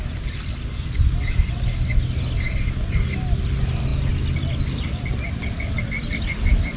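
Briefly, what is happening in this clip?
Open-air pond-side ambience with wind rumbling on the microphone, bird chirps and a steady high-pitched hum.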